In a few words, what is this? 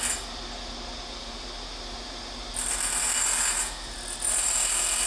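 cicada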